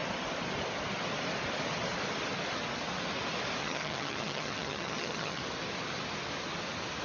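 Brook in full flood: fast, high brown water rushing with a steady, even roar.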